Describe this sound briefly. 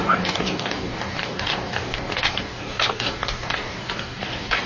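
Footsteps of several people climbing concrete stairs.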